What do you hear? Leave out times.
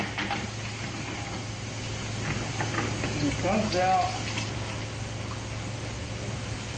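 Steady water running from a garden hose, with sharp knocks and clatter of plastic buckets and wet stones being handled.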